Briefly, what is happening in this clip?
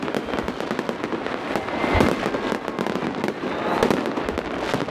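Large aerial fireworks display: a continuous, dense barrage of overlapping bangs and crackles with no pause, a few single booms standing out louder than the rest.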